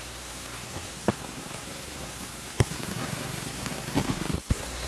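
Old film soundtrack running out past the end of the programme: steady hiss and low hum broken by a few sharp pops and clicks, two of them much louder than the rest.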